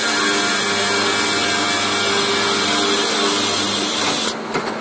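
Automatic metal-cutting circular saw machine running: a steady hiss and hum with a few faint steady tones underneath, which quietens briefly about four and a half seconds in.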